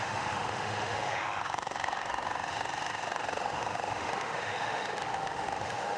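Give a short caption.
Light helicopter with a two-blade main rotor flying low, its engine and rotors running with a steady drone that shifts slowly in pitch as it manoeuvres.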